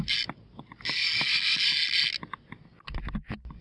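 Fishing reel ratcheting in runs of about a second and a half, a dense mechanical buzz that stops and starts, while the rod is bent under load. A few sharp clicks and knocks follow about three seconds in.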